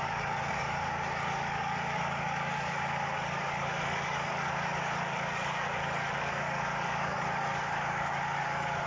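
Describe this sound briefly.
Small gasoline engine of an HSC18 walk-behind sod cutter running steadily at a constant speed.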